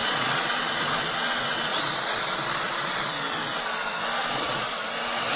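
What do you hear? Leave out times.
Cordless drill spinning a sanding disc against foam rubber, shaping a motorcycle seat.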